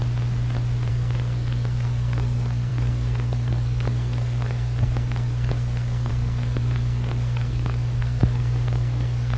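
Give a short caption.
Steady low hum with even hiss and a few faint clicks, the background noise of an old film soundtrack.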